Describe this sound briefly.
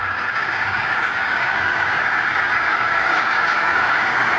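Model intermodal train, led by two diesel locomotives, rolling past on layout track.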